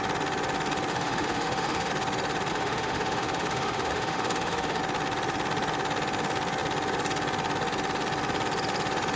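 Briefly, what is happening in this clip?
A cine film projector running: a steady mechanical whirr and clatter with a constant hum, unchanging throughout.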